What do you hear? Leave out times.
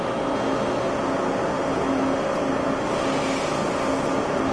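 1984 Niigata HN50A CNC horizontal machining center running: a steady hum with several whining tones.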